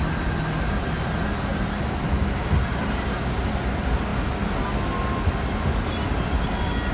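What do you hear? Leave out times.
Steady cabin noise inside a Scania K310 Marcopolo Torino low-entry city bus under way: a low diesel engine drone with road and body rumble, plus a few faint steady whines.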